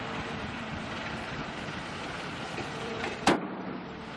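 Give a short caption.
Heavy machinery running, with a low hum that swells and drops away several times.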